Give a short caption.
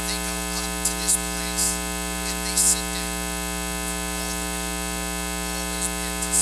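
Steady electrical mains hum with many evenly spaced overtones, broken by scattered short, high-pitched crackles.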